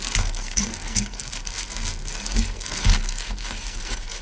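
A hand in a thin plastic disposable glove kneading and tossing young summer radish kimchi with its seasoning in a stainless steel bowl: irregular crinkling of the glove and wet squishing of the greens, with a couple of soft thumps.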